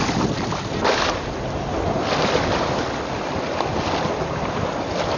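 Wind buffeting the microphone over the wash of water along a sailing yacht's hull, swelling in gusts.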